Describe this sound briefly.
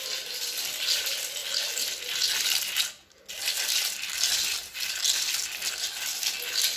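Dry, scratchy grinding as the top disc of a toy millstone made of crisp fried sakinalu (rice-flour snack) is turned by hand on the bottom one.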